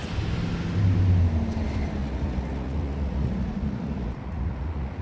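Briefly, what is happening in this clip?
Road traffic.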